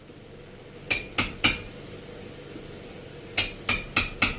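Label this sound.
hammer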